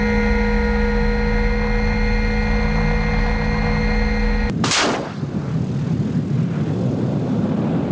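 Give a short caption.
MD 530F attack helicopter heard from the cockpit, its turbine engine and rotor giving a steady whine over a low rumble.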